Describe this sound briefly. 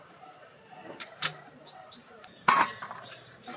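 Potato pieces cut on a curved boti blade and dropped into a steel bowl: a few separate sharp clinks and knocks. A small bird chirps in two short pairs of high, falling notes.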